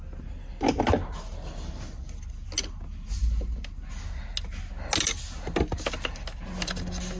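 Small plastic clicks and knocks of a steering wheel's paddle shifter being worked free of its retaining clips. There are a few separate snaps, the loudest about a second in and just after five seconds in.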